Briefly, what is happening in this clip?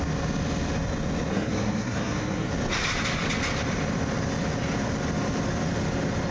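Large truck dumper running with a steady, heavy machinery drone as it tilts a loaded wood-chip trailer up on end.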